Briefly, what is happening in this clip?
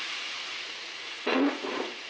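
Hot oil tempering of cumin, whole red chillies and curry leaves poured onto a pot of kadhi, sizzling and spitting as it hits the curry.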